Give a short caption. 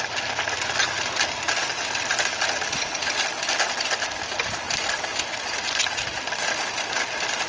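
Bicycle rolling along an asphalt path: steady tyre and rushing noise with constant small clicks and rattles from the bike.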